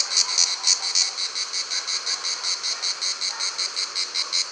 sorgue, in the fields, crickets and bells
In the fields nearby Sorgue on an early summer afternoon. The sound of crickets chnaging with a winf movemnt and the bells of two cows that stand nearby on a grass field.
International topographic field recordings, ambiences and scapes
26 August, 16:09